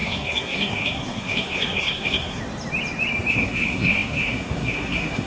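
A bird chirping in a fast run of short high notes, about five a second, with a brief pause about two and a half seconds in. Under it runs a steady low rumble, which is taken for constant distant thunder.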